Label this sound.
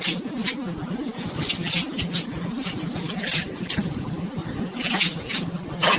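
slime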